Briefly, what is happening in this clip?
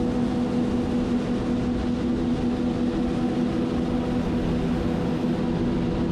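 John Deere S550 combine running with its unloading auger pouring shelled corn into a grain trailer: a steady engine and auger hum with several held tones.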